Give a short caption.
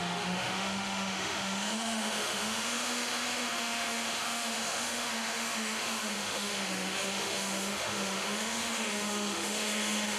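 Pro stock pulling tractor's turbocharged diesel engine at full power pulling a weight-transfer sled.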